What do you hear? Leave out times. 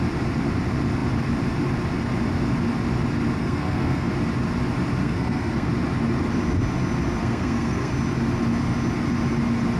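Steady low rumble and hum inside a moving Hawker Siddeley bilevel passenger coach, its wheels running on the rails.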